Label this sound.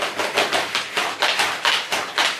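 kite fitting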